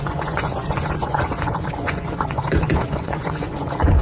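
Broth with bone-in meat boiling in a large pot, a steady crackly bubbling. Two sharp clicks come about two-thirds of the way through, and a low thump near the end.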